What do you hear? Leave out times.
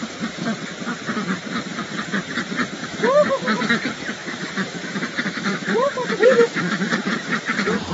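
Domestic ducks quacking.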